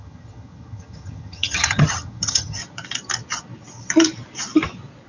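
A quick, irregular run of light clicks and taps close to the microphone, with one sharp, louder click about two seconds in.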